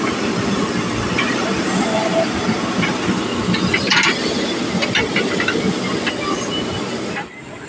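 JCB 3DX backhoe loader's diesel engine running steadily while the backhoe digs soil, with scattered clicks and a short, loud noise about three and a half seconds in. The engine sound drops away abruptly near the end.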